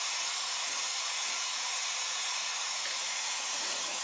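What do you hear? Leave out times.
Kenwood electric hand mixer running steadily, its beaters whisking a soft cream cheese mixture in a stainless steel bowl.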